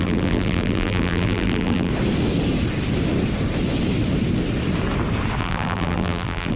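Steady rumbling wind noise buffeting an action camera's microphone while riding a fat-tyre e-bike, mixed with the 4-inch tyres rolling over snowy, slushy pavement.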